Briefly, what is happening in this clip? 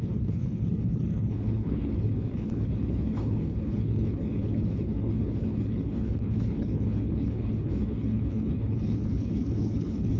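Kometa hydrofoil's diesel engines running at cruising power while the boat is foilborne, a loud, steady low drone heard from inside the passenger cabin, with the rush of water and spray along the hull.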